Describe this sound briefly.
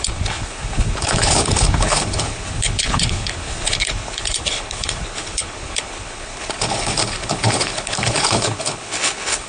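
Irregular metallic clicks and rattles, some in small clusters, as .303 British cartridges are pushed one at a time into the Farquhar-Hill rifle's drum magazine and its catch switch is worked.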